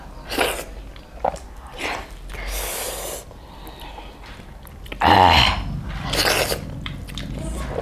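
Close-miked mukbang eating: wet chewing and lip smacks with small clicks as dhido and mutton curry are eaten by hand. About five seconds in, a brief loud vocal sound from one of the eaters stands out above the chewing.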